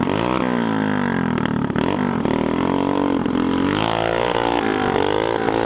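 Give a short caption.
Moped engine revving up and down again and again while riding.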